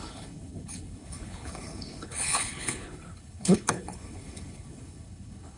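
Carpenter's pencil scratching marking lines on MDF board along a metal speed square, faint, with two quick light knocks just after the middle as the square is shifted.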